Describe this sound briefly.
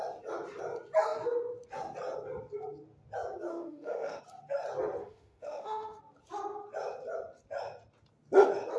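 Dog barking over and over.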